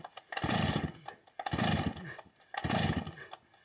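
Vintage Stihl 045 AV two-stroke chainsaw being pull-started: three hard pulls on the recoil starter about a second apart, each turning the engine over in a short burst without it starting and running.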